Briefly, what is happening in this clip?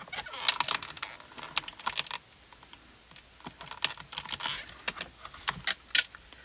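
Clear photopolymer stamps being handled and set on the clear plastic lid of a stamp positioner: irregular small clicks, taps and crinkles.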